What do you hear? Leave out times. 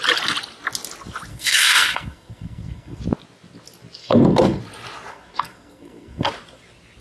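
Water flung from a plastic tub splashing onto a pond.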